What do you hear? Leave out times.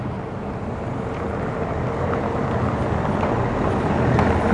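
A motor vehicle's engine, growing steadily louder as it approaches.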